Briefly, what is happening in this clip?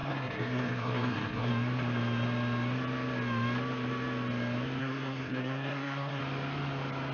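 New Holland LS65 Turbo skid steer's turbo diesel engine running.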